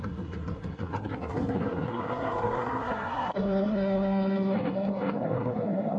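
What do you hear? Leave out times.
Outboard motor on a small boat running at speed.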